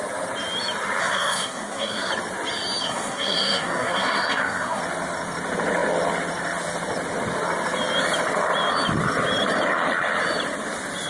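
A bird sings short repeated whistled notes, about two a second, in two runs, over a steady rush of wind and distant outdoor noise.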